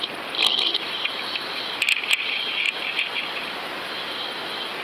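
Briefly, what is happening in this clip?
Water rushing and splashing around a line-mounted action camera's waterproof housing as it is towed through the surface beside a hooked shark. It makes a steady hiss, with brighter swells of spray and scattered small clicks and taps on the housing.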